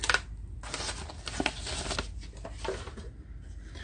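Crumpled brown kraft packing paper rustling and crinkling as it is pulled back out of a cardboard shipping box, with a few short crackles that die away near the end.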